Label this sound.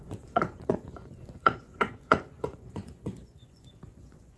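mortar and pestle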